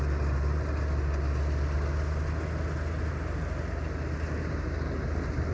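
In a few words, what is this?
tractor engine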